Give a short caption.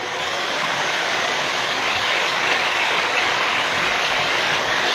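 Vacuum cleaner switched on.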